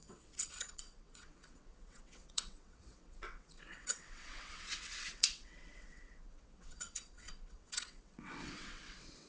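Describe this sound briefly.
Light metallic clicks, scrapes and rubbing as brake pads and their retaining pin are fitted by hand into a motorcycle's front Brembo brake caliper. Scattered sharp clicks come through.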